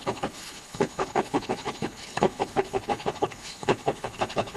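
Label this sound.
scratch ticket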